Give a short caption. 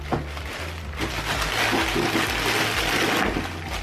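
Clear plastic wrapping film crinkling and rustling as the wrapped machine is handled, with a few sharp knocks.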